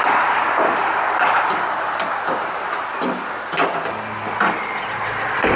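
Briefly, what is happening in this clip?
Steady outdoor background hiss with several sharp, irregularly spaced clicks or knocks.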